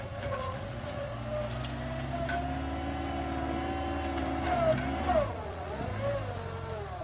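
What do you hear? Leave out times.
TCM Tomfighter 808A mini wheel loader's engine running steadily as the machine drives.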